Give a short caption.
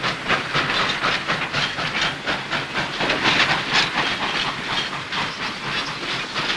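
Steam locomotive working with rapid, even exhaust chuffs.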